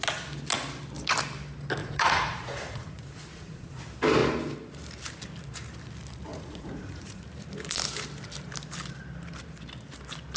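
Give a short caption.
Slime being pressed and turned out of clear plastic tubs into a basin of other slimes: irregular sticky pops, crackles and squelches, with clicks from handling the plastic tubs, some clustered in short crackly runs.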